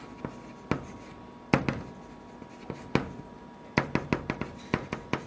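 Chalk strokes and taps on a blackboard as characters are written: a few scattered strokes at first, then a quicker run of taps from about three and a half seconds in.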